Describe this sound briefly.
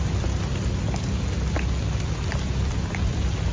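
Heavy rain falling steadily on a stone trail and the surrounding foliage: an even hiss with separate drops ticking sharply now and then, over a steady low rumble.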